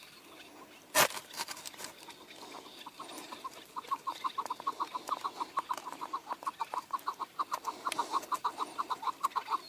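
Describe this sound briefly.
Chukar partridge calling.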